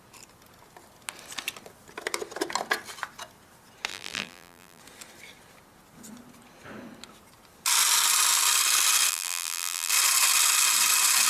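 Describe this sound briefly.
Bell & Howell 624 EE Autoset 8mm spring-wound movie camera.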